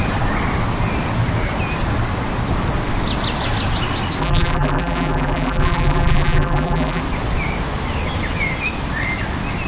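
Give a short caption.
Park ambience beside a lake: light birdsong of scattered short chirps and a few quick high trills over a low, uneven rumble.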